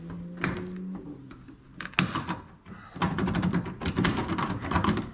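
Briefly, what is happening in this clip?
Screwdriver prying the stock taillight off a 1954 Chevrolet's rear fender.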